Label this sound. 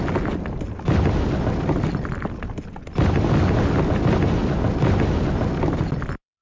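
siren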